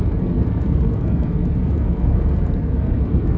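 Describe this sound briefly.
Steady low rumble of a car driving, road and engine noise as picked up by a dashcam inside the cabin.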